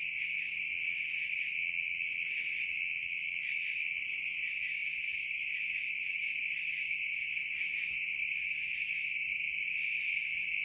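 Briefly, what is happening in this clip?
Steady chorus of crickets and other night insects, a continuous high-pitched trill, with a few faint handling clicks.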